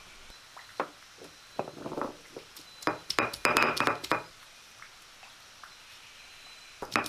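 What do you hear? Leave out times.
Stone roller crushing garlic cloves on a flat black grinding stone.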